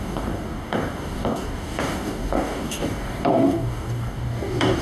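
Footsteps on a hard floor, about two a second, as a waitress carrying a tray walks up to a table; cups and crockery clink on the tray twice in the second half.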